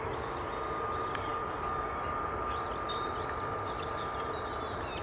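Steady rumble of distant jet aircraft engines with a thin, even whine running through it, while small birds chirp and trill in short high calls.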